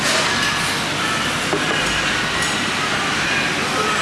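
Steady restaurant room noise: a continuous low rumble with faint voices in the background.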